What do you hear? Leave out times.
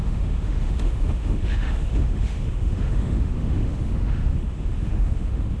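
Wind buffeting a helmet or handlebar action camera's microphone, mixed with the rumble and rattle of mountain bike tyres on a rough dirt trail during a fast descent.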